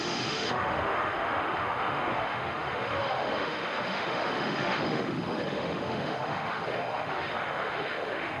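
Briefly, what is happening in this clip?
MiG-21 jet engines running loud and steady, with a high whine over the noise.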